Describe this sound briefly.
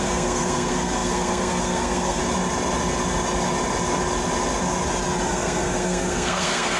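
Electric air blower feeding a homemade pipe burner runs with a steady humming rush of air.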